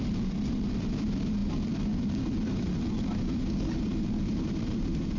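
Steady, even roar inside the cabin of an Airbus A380 rolling on the runway after touchdown: engine and airflow noise heard through the fuselage.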